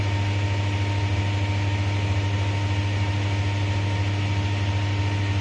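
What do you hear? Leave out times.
Steady low electrical hum inside an enclosed Ferris wheel cabin, with fainter steady higher tones and an even hiss over it.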